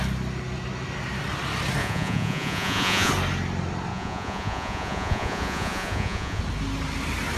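Road traffic passing close by: scooters and a city bus drive past with engine hum and tyre noise. The sound swells as each vehicle goes by and is loudest about two and a half seconds in.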